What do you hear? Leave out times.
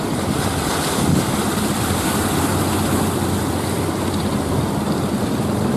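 Rough surf and churning water with the steady drone of fishing boats' engines as the boats push through breaking waves.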